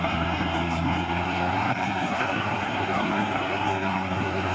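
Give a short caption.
Caterpillar D6R XL bulldozer's diesel engine running hard as the machine pushes soil with its blade.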